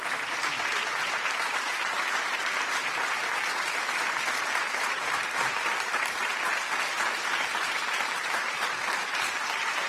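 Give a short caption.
An audience applauding: many people clapping steadily without a break.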